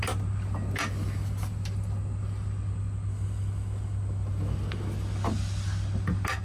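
Deep kitchen drawer on Blum soft-close undermount runners being pulled open with two sharp clicks, then slid shut with a louder click near the end, over a steady low hum.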